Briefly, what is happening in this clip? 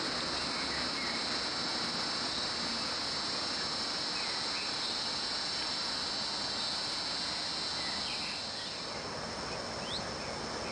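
Riverside outdoor ambience: small birds give scattered short chirps and calls over a steady rushing background noise.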